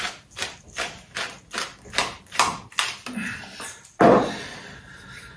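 Hand pepper mill grinding peppercorns: a rhythmic crunching of about two and a half twists a second, stopping about two and a half seconds in. A single loud knock follows about three and a half seconds in.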